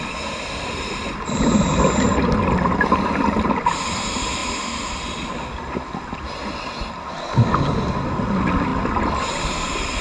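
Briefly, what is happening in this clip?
Scuba diver breathing through a regulator underwater: a short hiss on each inhale.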